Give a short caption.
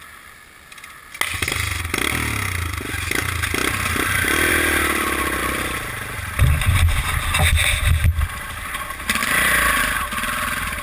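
Off-road dirt bike engine running as the bike climbs rocky singletrack, heard from a helmet-mounted camera.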